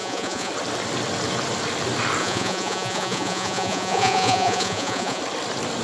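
Floured chicken pieces deep-frying in hot oil in a large pan, the oil sizzling and bubbling steadily.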